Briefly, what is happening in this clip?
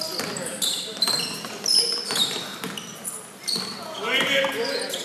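A basketball dribbled on a hardwood gym court, with repeated sharp bounces echoing in the hall. Indistinct shouts from players and spectators come and go over the bouncing.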